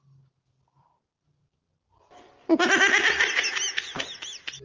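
A burst of laughter about two and a half seconds in, loud at first and trailing off over about two seconds.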